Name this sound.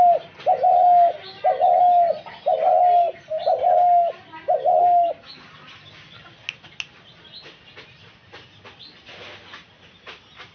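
dove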